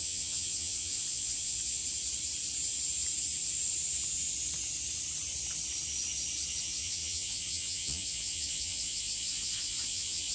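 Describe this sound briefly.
A steady, high-pitched chorus of chirring insects.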